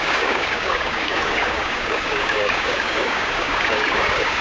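Steady rush of fast-flowing water around a canoe running down a canoe pass, the quick, broken-water bypass channel beside a lock.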